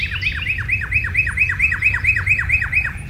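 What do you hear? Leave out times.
Male northern cardinal singing: four phrases, each a quick run of repeated down-slurred whistles, the last the loudest.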